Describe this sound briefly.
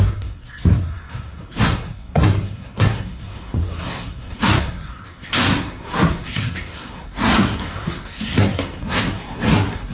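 A large cardboard bicycle box being opened by hand.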